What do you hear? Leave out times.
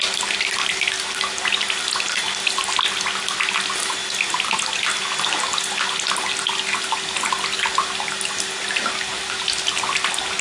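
A thin stream from a bathroom tap running into a sink and spattering on the metal drain, with many small splashes and drips as a peach-faced lovebird bathes and shakes under it. A steady faint hum runs beneath the water.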